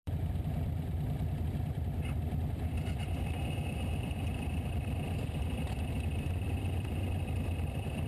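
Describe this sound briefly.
Motorcycle engine idling close to the microphone, a loud, steady low rumble.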